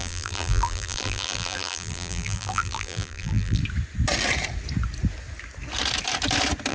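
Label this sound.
stones on sieve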